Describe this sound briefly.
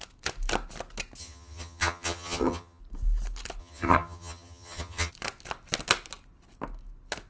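A tarot deck being shuffled and handled by hand: a quick, irregular run of card flicks and slaps, with a few duller taps.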